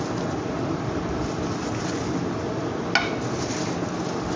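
Steady background hiss, with a single sharp metallic clink about three seconds in as a spoon knocks against a steel mixing bowl while yogurt is added.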